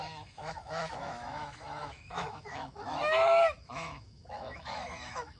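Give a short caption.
A flock of domestic geese honking over and over, calls overlapping one another, with three louder honks standing out.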